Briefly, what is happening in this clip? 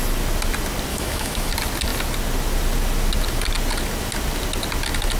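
Computer keyboard keystrokes as a terminal command is typed.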